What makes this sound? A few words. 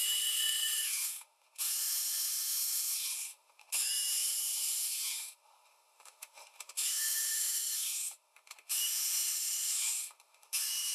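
electric screwdriver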